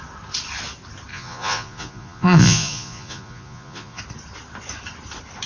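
A person chewing a crispy-battered chilli cheese nugget, with faint small crunches, and one appreciative falling "mm" about two seconds in.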